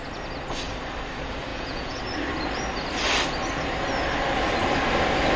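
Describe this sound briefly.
Birds chirping over a low, steady outdoor background hum.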